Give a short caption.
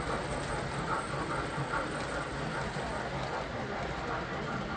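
Three-rail model train running on metal track: a steady rolling rumble and clatter of wheels and electric motor.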